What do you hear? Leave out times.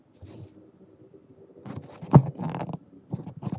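Hand embroidery in chain stitch.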